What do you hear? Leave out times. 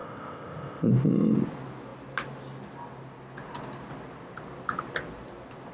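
Computer keyboard keys clicking in scattered, irregular keystrokes as code is typed.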